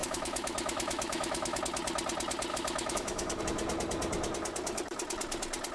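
Engine of a local river ferry boat running steadily with a fast, even chugging beat, loud enough to drown out talk on board.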